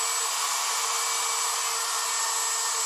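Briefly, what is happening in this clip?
CNC router running steadily while its spindle and engraving bit cut lettering into a board: an even whir with a thin high whine over it.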